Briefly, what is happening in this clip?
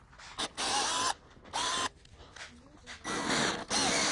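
Cordless drill boring a hole into a wooden butcher-block bench top, run in several short bursts, the motor whine rising as it spins up each time.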